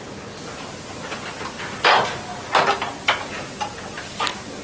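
A handful of sharp, short clicks and knocks, about five of them at slightly uneven spacing, starting about two seconds in over a quiet background.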